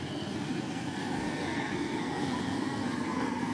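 An engine running steadily nearby, a low hum that swells slightly about three seconds in.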